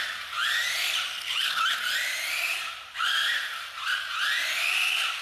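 Brushed electric motor of a small 1/16-scale RC car whining up in short bursts as the throttle is applied again and again: a string of rising whines, one every second or less, over a hiss of tyres and gears.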